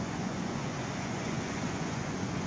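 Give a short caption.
Heavy ocean surf.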